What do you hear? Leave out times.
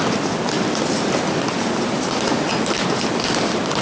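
Origami paper rustling and crinkling faintly as a flap is opened, reverse-folded and pressed flat by fingers, with scattered small crackles of the creases.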